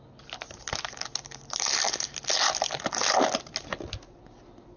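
A Bowman Chrome trading-card pack wrapper being torn open and crumpled by hand. The crinkling comes in a run, loudest in three bursts in the middle.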